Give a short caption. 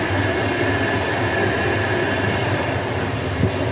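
Passenger train carriage running at speed, heard from inside.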